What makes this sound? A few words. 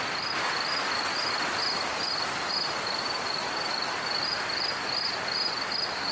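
cricket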